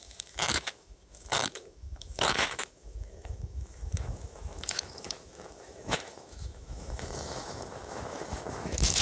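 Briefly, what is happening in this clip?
Dry lichen tinder, twigs and bark crunching, tearing and crackling as a small campfire is lit and fed.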